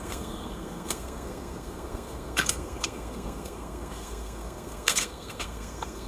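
A handful of short, sharp clicks and snaps, a second or two apart, from twigs and brush being cleared off the woodland floor by hand, over a faint steady background.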